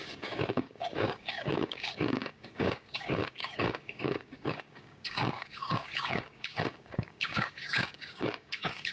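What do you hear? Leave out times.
Close-miked eating: a person biting and crunching a clear, translucent sweet, a dense run of crisp crunches and chewing with short pauses between bites.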